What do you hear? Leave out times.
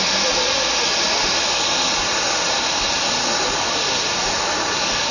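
1906 Jonathan Wheeler steam engine hissing steadily with escaping steam.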